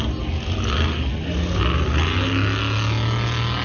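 Ultra4 off-road race cars' engines running hard on the dirt track, with one engine's pitch climbing as it accelerates in the second half.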